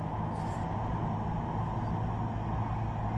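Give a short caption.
Running noise inside a Manchester Metrolink Bombardier M5000 tram travelling at speed: a steady rumble of wheels on the rails with an even, low motor hum.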